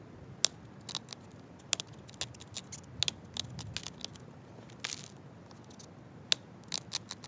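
Agatized coral point being pressure-flaked with an antler tool: an irregular string of sharp clicks and snaps as small flakes pop off the edge, with a short scrape about halfway through.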